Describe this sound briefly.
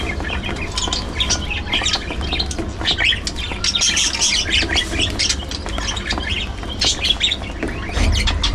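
A small flock of budgerigars chattering, with a steady run of short, quick chirps.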